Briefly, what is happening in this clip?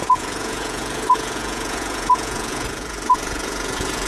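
Old-film countdown leader effect.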